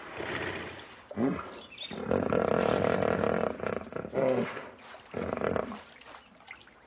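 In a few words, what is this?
animal call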